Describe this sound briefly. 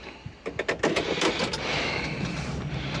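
Metal clanks and knocks from truck door hardware over a steady background rumble.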